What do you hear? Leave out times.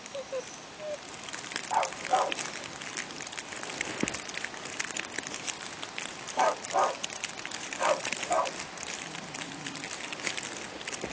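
A hunting dog barking in short doubled barks, a few times, over a steady crackle of small clicks.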